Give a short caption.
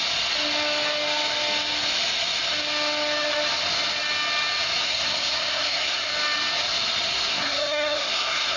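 CNC router spindle running, its bit carving a wooden board as a steady, loud, high-pitched machine noise.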